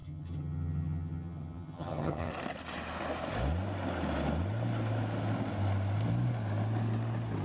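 Jeep Wrangler engine pulling through a muddy water puddle, with water and mud splashing steadily around the tyres. The engine note rises about three and a half seconds in, then holds steady.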